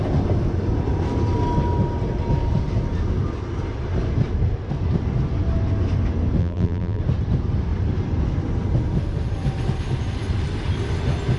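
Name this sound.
passenger train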